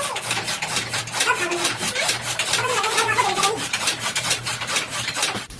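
Hand-cranked flywheel chaff cutter chopping green fodder: a fast, even run of blade strokes that cuts off abruptly near the end.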